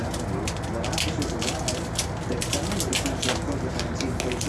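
Packing tape and paper being handled and crinkled, making an irregular run of small crackles and clicks.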